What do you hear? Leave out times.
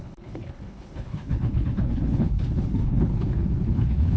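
Boat engine throttling up as the boat gets under way.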